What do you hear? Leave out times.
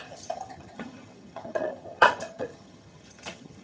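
Sharp clicks and clinks from handling at a sewing machine while it is being set up to sew.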